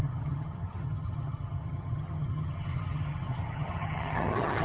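Covered hopper cars rolling slowly together over a low steady hum, then their knuckle couplers slam together in one loud clank about four and a half seconds in as the string couples up.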